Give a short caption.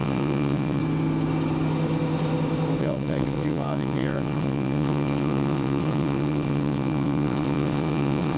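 Circular sawmill running, its large blade cutting lengthwise through a big white pine log over a steady engine hum.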